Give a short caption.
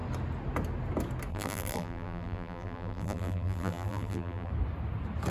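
Plastic push clips on a 2006 Lexus IS250's trunk-lid liner being pried at with a flathead screwdriver and a plastic trim removal tool: scattered clicks and snaps.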